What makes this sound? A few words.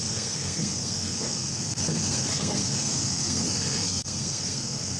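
insects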